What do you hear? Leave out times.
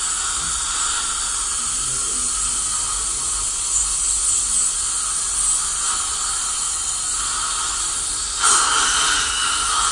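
Dental suction and scaling equipment hissing steadily at work in a patient's mouth during a teeth cleaning.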